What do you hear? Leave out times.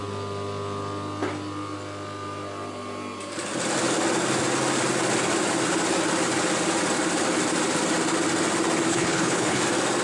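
Three-head industrial hair-weft sewing machine with SunStar sewing heads running steadily as it stitches hair wefts.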